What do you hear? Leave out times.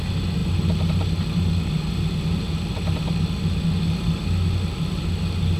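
Steady low hum with a faint hiss, unchanging throughout.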